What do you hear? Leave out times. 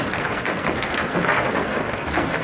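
Hail falling and striking cars and pavement: a dense, steady patter with many sharper, irregular clicks from individual stones.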